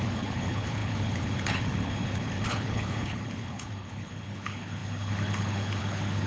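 Steady electric motor hum from neighbouring water pumps running, with a few light clicks from handling the plastic terminal box of the idle pump early on. The hum firms up and grows slightly stronger about four and a half seconds in.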